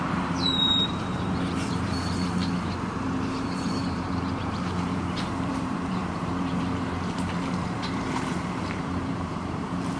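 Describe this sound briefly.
A steady low motor hum from a distant engine.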